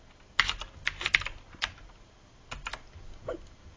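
Computer keyboard being typed on in short runs of keystrokes: a quick run about half a second in, a single key near two seconds, a few more near three seconds, then quiet.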